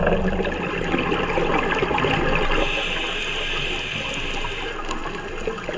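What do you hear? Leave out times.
Underwater sound heard through a camera housing: gurgling bubbles and rushing water, the diver's regulator exhaust.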